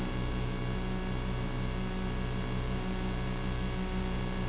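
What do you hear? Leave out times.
Steady electrical hum with a stack of even tones and a hiss underneath, unchanging throughout: the film was silent, so this is the noise of its transfer to video rather than recorded sound.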